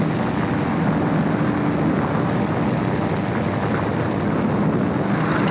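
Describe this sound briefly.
Gyroplane in cruising flight: the steady drone of its engine, with wind rushing over the microphone.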